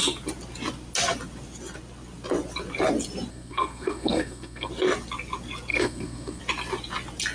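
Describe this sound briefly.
Close-miked chewing of a mouthful of sausage with sauce: irregular wet smacks and mouth clicks, with short quiet gaps between them. Now and then a wooden spoon taps and scrapes through rice on the plate.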